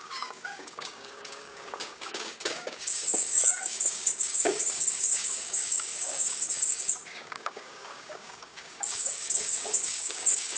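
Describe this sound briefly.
Young boxer puppies playing, with short whimpers and yips and the scuffle and patter of paws and toys.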